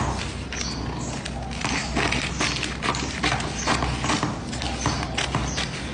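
Scissors cutting through a paper sewing pattern: a run of repeated snips with paper rustling between them.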